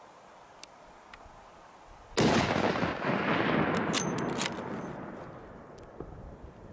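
A single shot from a Weatherby Mark V rifle in .300 Weatherby Magnum about two and a half seconds in, very loud and sudden, followed by a long rolling echo that dies away over about three seconds, with a few sharp clicks during the echo.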